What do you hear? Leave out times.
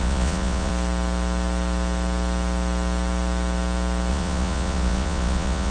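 Steady low electrical hum with many overtones over a faint hiss.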